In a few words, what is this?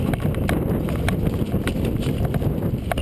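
wind noise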